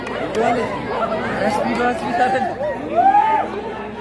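Several voices close by talking and calling out over one another: spectators' chatter at a football match, loudest a little past three seconds in.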